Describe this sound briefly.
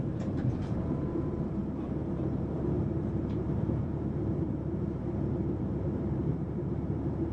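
Mitsubishi Fuso PA-MK25FJ (Aero Midi MK) diesel bus running steadily on the road between stops, its engine holding an even note throughout.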